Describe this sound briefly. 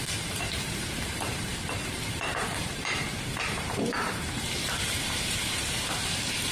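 Ginger, garlic and green chilli paste sizzling in hot sesame oil in a clay pot.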